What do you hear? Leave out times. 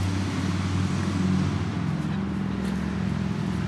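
Two puppies play-fighting.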